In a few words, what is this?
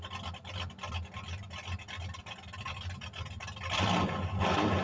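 car engine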